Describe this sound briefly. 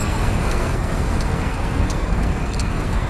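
Steady rumble of busy city street traffic, cars and buses running past.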